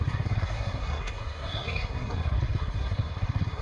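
A small boat engine running steadily, a fast low rumble, with faint shouts of people wading in the water.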